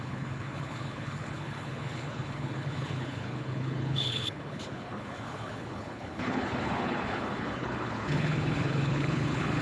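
Road traffic noise with a steady low engine hum from running vehicles, and a short high-pitched beep about four seconds in.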